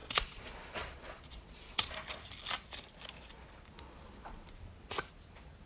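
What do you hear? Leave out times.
Paper crinkling, rustling and tearing as a handmade paper blind bag and its paper inserts are handled and opened, with scattered small clicks and taps.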